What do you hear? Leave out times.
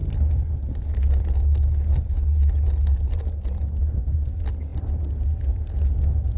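Wind buffeting the microphone and tyres rumbling over a rough gravel track as a Carrera Crossfuse e-bike is ridden along, a steady low rumble with occasional small clicks and rattles from the bike.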